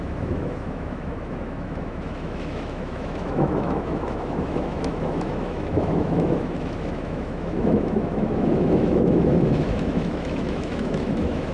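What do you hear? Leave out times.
Thunder in a thundersnow storm.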